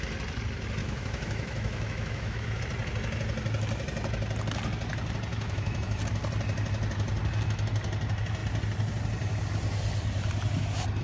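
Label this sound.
engine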